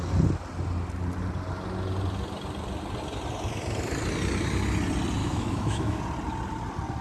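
Street traffic: a motor vehicle's engine running steadily, its sound swelling and then fading around the middle as a car passes.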